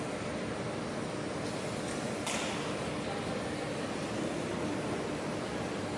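Steady rushing mechanical hum with a faint low tone running through it, and a short sharp hiss about two and a half seconds in.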